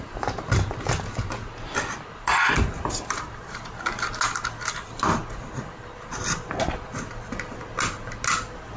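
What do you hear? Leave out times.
Irregular light clicks and clatter of a screwdriver and small screws against the Dyson V10's plastic motor housing as two screws are taken out and the tool is handled. A few sharper clacks stand out.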